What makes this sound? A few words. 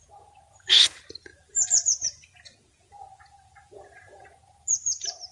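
bird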